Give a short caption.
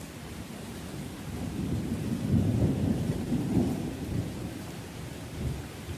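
Distant thunder rumbling over steady rain.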